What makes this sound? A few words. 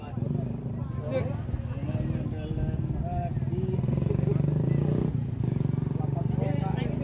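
crowd chatter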